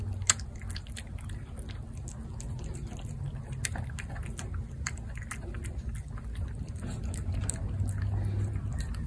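A feral tabby cat eating wet food from a plate: faint, irregular chewing and smacking clicks, with one sharper click about half a second in.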